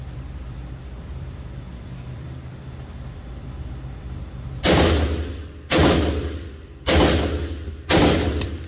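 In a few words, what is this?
rifle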